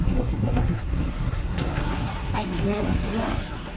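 Wind buffeting the camera microphone, a loud irregular low rumble mixed with water and boat noise, with faint voices about two and a half seconds in.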